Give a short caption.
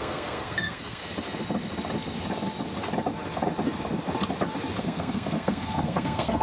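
Two-cylinder steam-driven anchor windlass running.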